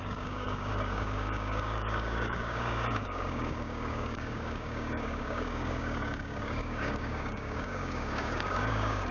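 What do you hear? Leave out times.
Adventure motorcycle engine pulling steadily at low speed up a loose dirt track, its note rising and falling slightly.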